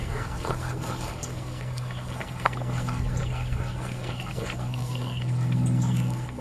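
French bulldogs play-wrestling on grass, heard as faint scattered small sounds over a steady low hum that swells briefly about five and a half seconds in.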